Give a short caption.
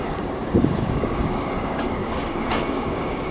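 Diesel locomotive DD501 running as it moves a train of container flat wagons past.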